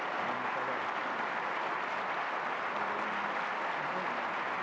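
A large theatre audience applauding, a dense, steady clatter of many hands clapping that neither builds nor fades.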